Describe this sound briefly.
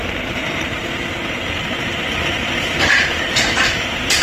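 Double LPG gas burner set burning with a steady rushing noise.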